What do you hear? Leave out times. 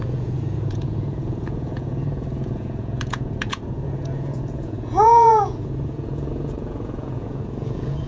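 Steady low engine rumble of a running motor vehicle, with scattered light clicks.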